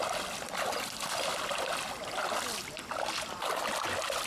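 Trout splashing and slapping at the surface of a pond as they snap up food thrown on the water: a run of short, irregular splashes.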